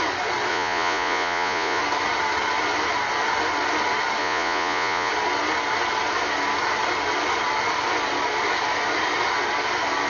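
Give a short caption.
Electric stand mixer running at a steady speed, its flat beater turning through cookie dough in a stainless steel bowl.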